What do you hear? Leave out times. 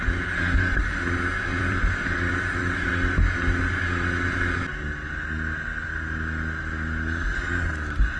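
Snowmobile engine and track running at a steady cruising speed, a steady high whine sitting over the engine note, with a few short knocks.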